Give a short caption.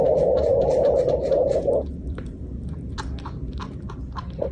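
Chinchilla chewing a piece of banana.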